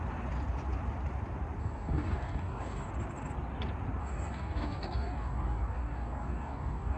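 Wind buffeting the microphone, a steady low rumble with a hiss over it, and a few faint high bird chirps near the middle.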